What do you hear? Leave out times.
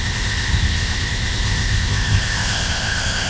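F-35 Lightning II's F135 turbofan engine running at low power as the jet taxis: a steady high whine over a low rumble.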